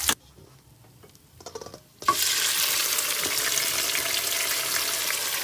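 Hot oil sizzling as food fries: first under a whole fish in a pan, then, after a gap of about two seconds, as chopped onion, scallion and pepper fry in a pot, stirred with a fork. A sharp click comes as the sizzling resumes.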